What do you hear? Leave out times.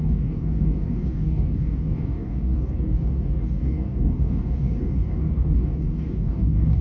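Airbus A321 cabin noise while taxiing: the jet engines running at idle give a steady low rumble, with a steady low hum over it.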